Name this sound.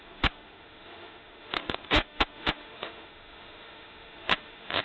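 radio static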